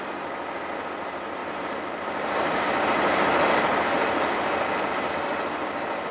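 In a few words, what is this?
truck engine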